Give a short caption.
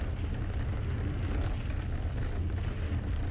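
Steady wind buffeting the microphone of a camera carried on a moving mountain bike, a heavy low rumble with many small knocks and rattles from the bike on the trail.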